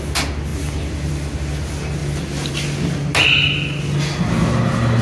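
Inside a Fujitec hydraulic elevator cab: a button click, then a sharp knock with a short ringing tone about three and a half seconds in. A steady low hum underneath grows louder near the end.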